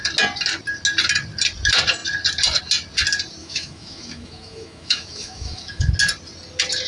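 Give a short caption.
A spanner and metal engine parts clicking and clinking irregularly as the fuel injection lines and injectors are fitted on a Nissan Diesel V8 engine that is not running.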